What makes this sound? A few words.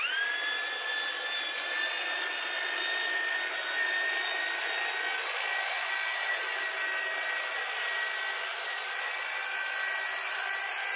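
hedge trimmer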